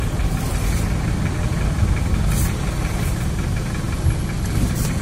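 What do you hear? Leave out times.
Low, steady rumble of a car's engine and running noise heard from inside the car.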